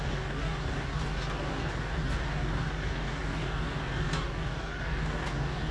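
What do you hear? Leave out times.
Tractor engine idling steadily, with scattered sharp metal clanks and clicks as a middle buster plow is hooked onto the three-point hitch.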